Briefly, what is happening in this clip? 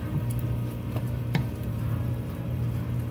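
Slotted wooden spatula stirring and scraping thick, sticky biko (glutinous rice cooked in coconut cream and brown sugar) in a nonstick wok, the mixture sizzling softly as it nears doneness. Now and then the spatula knocks against the pan with a sharp click, over a steady low hum.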